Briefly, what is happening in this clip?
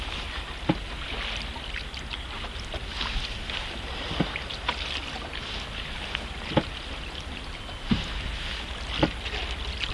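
Small rowing boat gliding through calm canal water.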